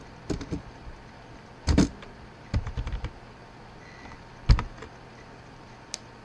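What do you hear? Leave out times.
Computer keyboard typing.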